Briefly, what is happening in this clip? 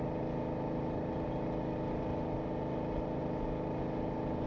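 Kenworth W900A's Detroit Diesel 12V71, a two-stroke V12, running steadily at cruise through its twin exhaust stacks, holding one engine pitch.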